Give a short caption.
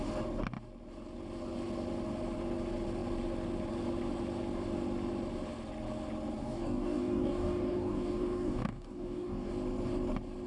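Evinrude outboard motor running at speed, pushing the boat through the water. Its pitch shifts a few times as the boat turns.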